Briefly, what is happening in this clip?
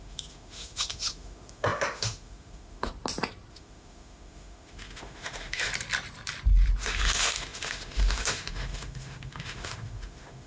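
Hands handling small paper and plastic craft toys: irregular crinkling and tearing noises in bursts.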